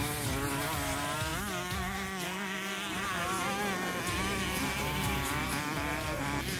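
Motocross dirt bike engine revving hard, its pitch climbing and dropping again and again as the throttle is worked.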